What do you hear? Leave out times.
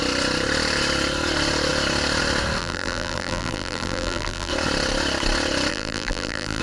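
A Honda CRF230 dirt bike's single-cylinder four-stroke engine runs under the rider's throttle, rising and easing off as it pulls up a rocky trail climb. Sharp knocks and rattles come from the bike over the rough ground.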